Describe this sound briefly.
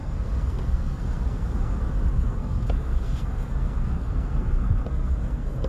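Car driving slowly on a rough rural road, heard from inside the cabin: a steady low rumble of engine and tyres.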